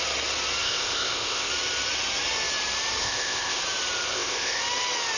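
Ryobi 40V HP 18-inch brushless cordless electric chainsaw cutting through a large log, running steadily under load, with a high motor and chain whine that wavers slightly in pitch as the chain bites into the wood.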